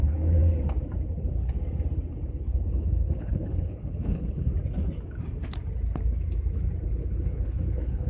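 Cab noise of a GAZelle van driving over a cracked, patched asphalt road: a steady low rumble with a faint steady hum and a few sharp knocks and rattles from the rough surface, the sharpest about five and a half seconds in.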